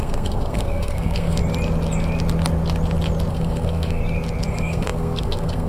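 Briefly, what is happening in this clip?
Gray squirrel chewing peanuts close to the microphone: a rapid, irregular run of crisp crunching clicks. Under it runs a steady low mechanical hum.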